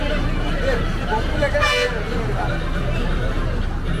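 Bus engine running at idle with people talking around it, and a short vehicle horn toot about two seconds in.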